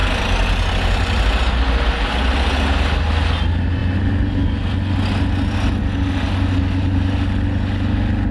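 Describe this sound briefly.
Suzuki Inazuma GW250's 248 cc parallel-twin engine idling while stopped in city traffic.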